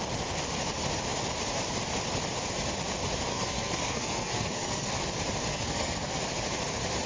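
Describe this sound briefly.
Waterfall: white water pouring and splashing over rocks close to the microphone, a loud, steady rush.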